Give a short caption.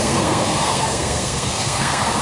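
Pressure washer lance spraying water onto a car's bodywork, a loud, steady hiss of the jet.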